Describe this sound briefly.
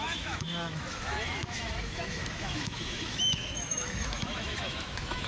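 Players and onlookers talking and calling over one another, with a low rumble and scattered sharp knocks of the rollball bouncing on the concrete court.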